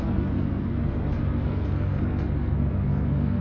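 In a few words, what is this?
ship engine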